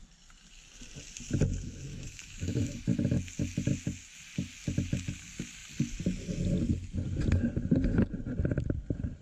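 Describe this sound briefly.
Gammon steak sizzling in a frying pan over a small wood-burning stove.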